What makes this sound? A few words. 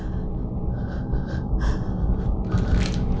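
breathing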